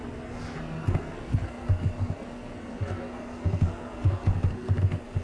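Computer keyboard being typed on, heard as irregular dull thumps in quick clusters, mostly in the second half, over a steady low electrical hum.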